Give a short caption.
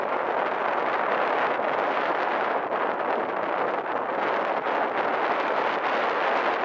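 Steady wind noise on the microphone aboard a small sailboat under sail.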